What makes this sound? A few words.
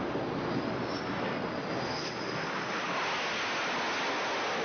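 jet aircraft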